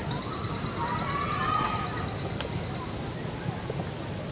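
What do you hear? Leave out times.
Forest ambience.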